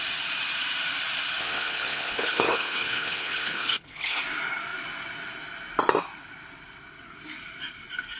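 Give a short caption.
Crushed tomato sizzling loudly in hot oil in a stainless steel pot.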